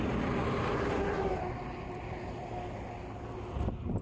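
A big truck driving past at road speed: its engine and tyre noise builds, peaks about a half to one and a half seconds in as it passes, then fades as it goes away.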